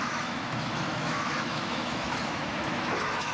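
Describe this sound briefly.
Automated brake shoe welding machine running: a steady even machine noise with occasional faint ticks.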